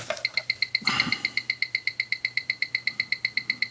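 Seiko 8L35 automatic movement ticking at its high beat of 28,800 beats per hour, an even eight ticks a second, picked up and amplified by a timegrapher. The ticks start about half a second in, with a brief rustle of handling around a second in. The rate they give is 11 seconds a day fast, with 290° amplitude and 0.2 ms beat error.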